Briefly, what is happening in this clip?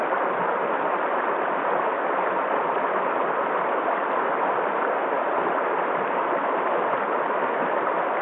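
Shallow, rocky river rushing and splashing over stones in white-water riffles, a steady rush of water that doesn't change.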